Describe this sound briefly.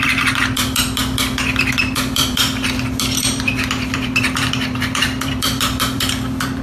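Metal spoon stirring in a small glass bowl, clinking rapidly and repeatedly against the glass as it mixes instant yeast with warm water and sugar.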